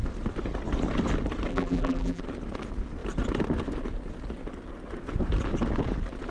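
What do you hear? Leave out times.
Downhill mountain bike ride heard from a camera on the rider: wind buffets the microphone over the tyres rolling on a dirt trail, with quick clatters as the bike goes over bumps.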